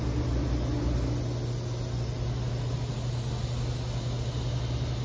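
Steady low hum and hiss while the spindle carriage of a Techno HDS CNC router jogs at rapid speed along its gantry, the short axis; the helical rack-and-pinion drive adds hardly any sound of its own.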